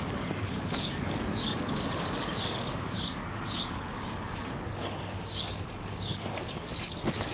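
A songbird chirping, short high notes repeated about every half second with a brief pause midway. Near the end there are a few soft rustles and taps of gloved hands working cuttings into the soil.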